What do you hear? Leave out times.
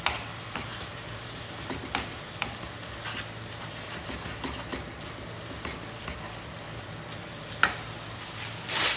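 Noodles sizzling in a wok while being stirred and scraped with a wooden spatula, with occasional sharp clicks of the spatula against the pan and a steady low hum underneath.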